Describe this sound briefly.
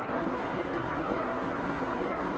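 Mountain stream rushing over rocks and down a small cascade, a steady rush of water.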